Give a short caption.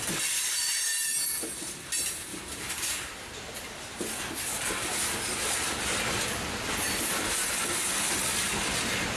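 Loaded coal hopper cars of a freight train rolling past close by: a loud, steady rumble and clatter of steel wheels on the rails.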